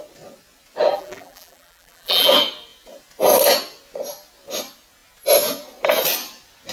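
Kinetic sand crunching and squishing as a tool presses down into it in a glass cup: a string of short, separate crunches, the two loudest about two and three seconds in.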